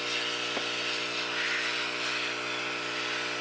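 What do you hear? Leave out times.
Hot air rework station blowing through its nozzle: a steady motor hum with an airy hiss, heating a cracked phone touchscreen to soften its adhesive for removal.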